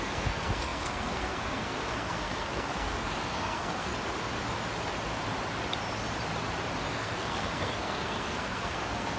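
Steady outdoor background hiss with faint rustling and a few small clicks.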